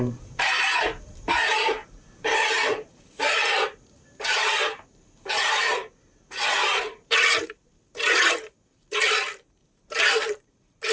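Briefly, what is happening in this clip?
A cow being milked by hand into a plastic bucket.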